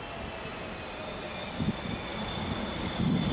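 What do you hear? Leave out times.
Boeing 777F's GE90 jet engines whining on landing as the aircraft flares and touches down.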